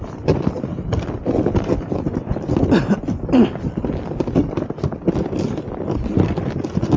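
Footsteps crunching through snow at a walking pace, about two steps a second, over the steady scrape of sleds being dragged across the snow.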